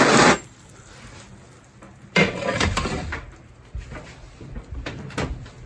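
Baked pizza dragged with a pizza cutter off a steel pizza plate onto a metal pizza pan: a rough metal-and-crust scrape lasting about a second. About two seconds in comes a sharp clunk with a short rattle after it, then a few light taps.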